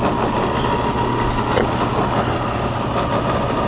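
Electric bench grinder fitted with an abrasive wheel, its motor running steadily with the wheel spinning free and no blade against it. A single sharp click comes a little under two seconds in.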